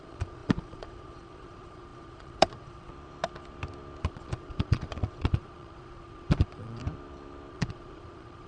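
Computer keyboard being typed on: single keystroke clicks at irregular intervals, with a quick flurry of keystrokes around the middle.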